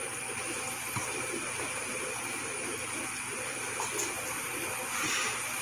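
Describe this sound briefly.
Steady hiss under faint soft handling sounds of raw chicken pieces being turned in a dry flour and spice mix in a steel bowl.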